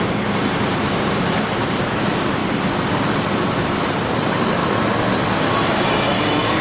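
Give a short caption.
Palm Beach PB45 motor yacht running past under power: a steady rush of churning wake with its engine drone underneath.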